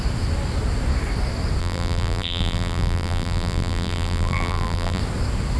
北投行天宮.Taipei City - birds, cat